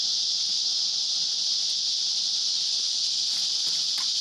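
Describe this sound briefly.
Loud, steady chorus of insects, a continuous high-pitched buzz that does not let up.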